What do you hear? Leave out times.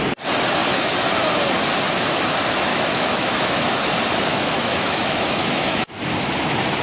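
Whitewater rapids rushing steadily, a loud, even wash of noise from heavy churning river water.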